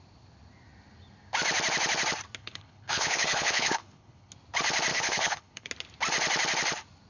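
Colt M4A1 airsoft electric gun (AEG) firing on full auto: five short bursts of under a second each, starting about one and a half seconds in. Each burst is a fast, even rattle of shots. A few faint ticks come between the bursts.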